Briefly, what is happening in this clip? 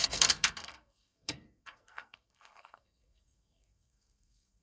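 Hacksaw cutting through a small brass bushing clamped in a bench vise: a steady run of quick back-and-forth strokes.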